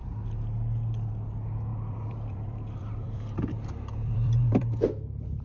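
2012 Audi A7's supercharged V6, muffler and resonator deleted, running with a steady low drone heard from inside the cabin at low speed, swelling briefly about four seconds in. A few short clicks or knocks sound near the middle and toward the end.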